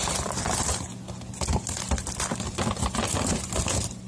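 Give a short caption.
Plastic packs and a gift bag being handled, rustling and crinkling, with many irregular light taps and knocks.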